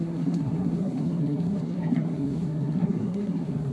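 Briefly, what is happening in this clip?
Diesel passenger railcar heard from inside the cabin.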